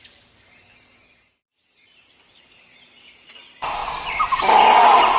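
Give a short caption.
Great hornbills calling.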